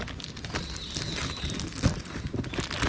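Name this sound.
footsteps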